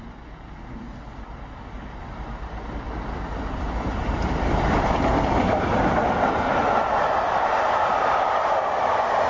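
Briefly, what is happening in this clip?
Royal Scot class steam locomotive 46100 passing at speed with its train of coaches.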